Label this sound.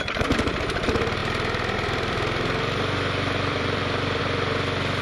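lawn mower engine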